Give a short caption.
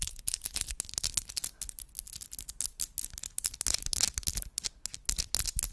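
Close-miked ASMR hand sounds: fingers plucking and scratching at a condenser microphone's grille, a dense, uneven run of fast crackly clicks and rustles.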